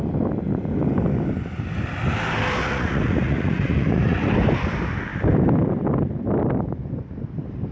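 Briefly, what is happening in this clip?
Wind buffeting the microphone, with road traffic.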